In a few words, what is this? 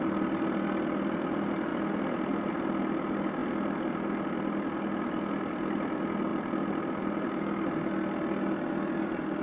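bulldozer engine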